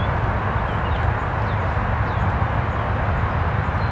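Steady outdoor background with a low rumble and a few short, faint bird chirps.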